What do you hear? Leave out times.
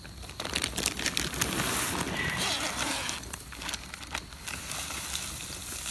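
Scratchy rustling of a nylon carry bag as its zipper is worked open and a green mesh piece is pulled out of it, over a steady low wind rumble on the microphone.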